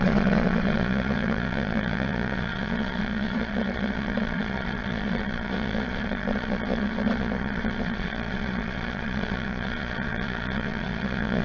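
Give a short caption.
Motorcycle cruising at road speed: the engine's steady hum under wind rushing over the bike-mounted microphone.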